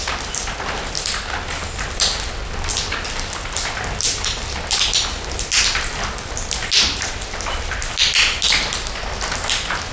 ex Soviet military base, Vogelsang - rain drops inside garage
garages near magazin bulding, rain dripping from the ceiling
(SD702, MKH8020)